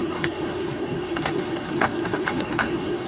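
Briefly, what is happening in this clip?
Plywood pieces handled and knocked together on a workbench: irregular sharp clicks and knocks, a few of them louder, over a steady hum.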